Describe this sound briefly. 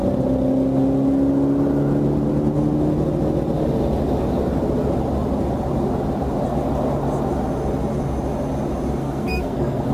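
Steady rumble of highway traffic passing close by, with a low engine hum underneath.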